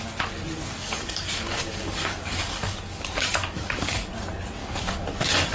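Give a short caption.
Scattered knocks, clicks and clatter in room noise.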